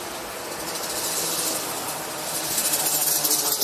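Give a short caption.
Motor vehicle engine running close by in street traffic, its pitch shifting up and down.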